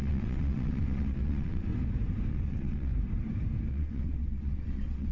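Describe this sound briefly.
Airbus A319 cabin noise.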